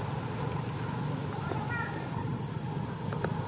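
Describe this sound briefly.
Steady, faint high-pitched drone of forest insects.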